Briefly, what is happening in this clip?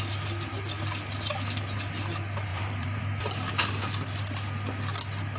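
Wire balloon whisk beating cake batter in a stainless steel bowl, its wires scraping and clicking against the metal. A steady low hum runs underneath.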